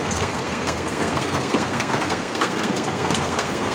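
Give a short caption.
Steady rain falling, an even hiss with many scattered sharp drop ticks.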